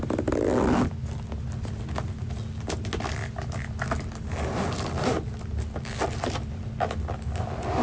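Zipper on a Coach backpack being pulled, one quick loud zip about half a second in. It is followed by clicks and rustling as the bag is handled, and another zip near the end as the main compartment is opened.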